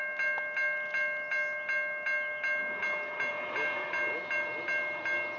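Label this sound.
crossing bell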